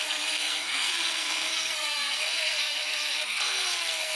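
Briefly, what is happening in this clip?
Electric angle grinder with an abrasive disc grinding rust off a steel meat cleaver blade: a steady high motor whine over the hiss of the disc on the steel. The pitch sags and recovers as the disc is pressed and eased along the blade.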